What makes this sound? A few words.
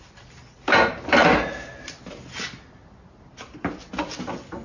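snowblower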